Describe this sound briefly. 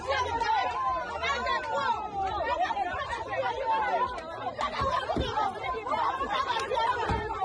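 A crowd of people shouting and crying out over one another in overlapping voices.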